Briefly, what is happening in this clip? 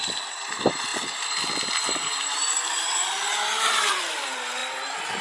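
Radio-controlled speedboat running at speed, its motor whining high and steady.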